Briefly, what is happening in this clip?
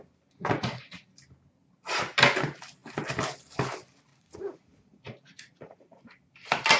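Hands opening a box of hockey trading cards: cardboard and paper packaging scraping and rustling in short irregular bursts.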